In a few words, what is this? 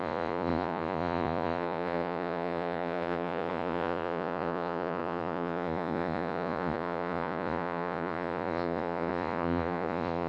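stream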